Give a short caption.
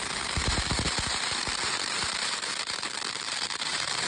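Ground fountain fireworks spraying sparks: a continuous loud hiss with crackling pops throughout.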